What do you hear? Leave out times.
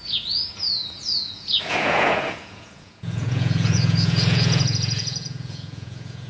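Birds chirping with short gliding calls.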